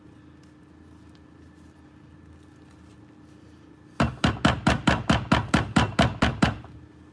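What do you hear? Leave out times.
A spatula knocking rapidly against a glass mixing bowl as thick cake batter is beaten.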